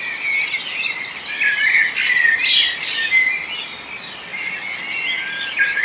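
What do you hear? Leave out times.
Several garden birds chirping and calling in clusters, with quick trills and rapid clicking rattles mixed among the chirps.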